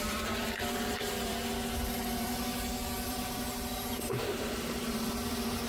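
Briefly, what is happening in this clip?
DJI Mini 3 Pro quadcopter flying overhead, its four propellers giving a steady, even hum with a few faint ticks along the way.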